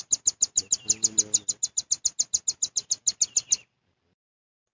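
Velvet-fronted nuthatch calling: a fast, even run of sharp, high chipping notes, about eight a second, that stops about four seconds in, followed by a single note near the end.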